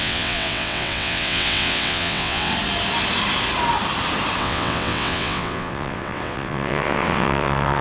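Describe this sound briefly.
Loud, steady hiss of steam venting from the steam locomotive Energie 507 at the head of its train.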